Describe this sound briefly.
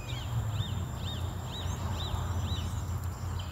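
Outdoor ambience: birds chirping and calling in many short notes, over a steady high-pitched whine and a low rumble.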